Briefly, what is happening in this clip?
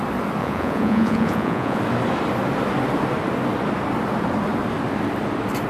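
Steady city street noise of road traffic.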